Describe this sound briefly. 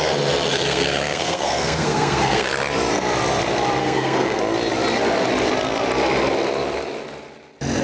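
Speedway motorcycles' 500cc single-cylinder methanol engines running at race speed, their pitch rising and falling.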